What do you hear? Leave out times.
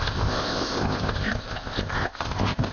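Mountain bike running down a dirt trail: a steady rush of wind on the microphone over tyre and bike rattle.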